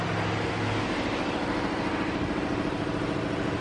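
Mekong slow boat's inboard engine running with a loud, steady drone.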